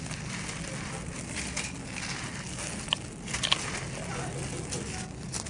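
Dry sandy clay being crumbled by hand, the loose grit crunching and trickling onto a pile of dry soil in a steady gritty crackle, with a couple of sharper cracks about halfway through.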